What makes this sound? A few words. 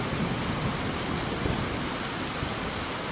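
thunderstorm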